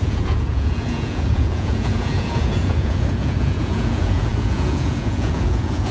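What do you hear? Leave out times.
Double-stack intermodal container train's well cars rolling past close by: a loud, steady rumble of steel wheels on rail.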